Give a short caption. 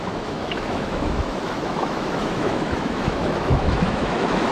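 Rushing whitewater of a river rapid, heard from a kayak running through it: a steady loud churning of water, with scattered low knocks and splashes buffeting the microphone.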